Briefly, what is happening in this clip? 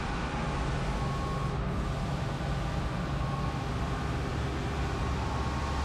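Henschel FM1200 high intensity mixer running empty, its mixing tool spinning fast in the stainless steel bowl: a steady, loud whir with a low hum.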